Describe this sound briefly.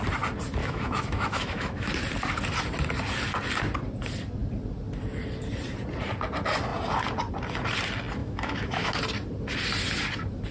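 Packaging of a MOFT Snap phone battery pack handled and opened up close.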